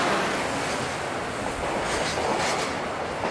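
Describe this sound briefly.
Freight train hauled by an EH500 electric locomotive passing close by.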